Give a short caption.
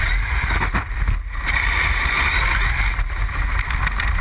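Brushless electric motor of a Traxxas Summit RC truck (Hobbywing 150A ESC, 1800kv, 6S) whining up and down in pitch with the throttle over the rumble of tyres on gravel, heard from a camera mounted on the truck.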